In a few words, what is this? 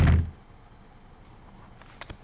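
thud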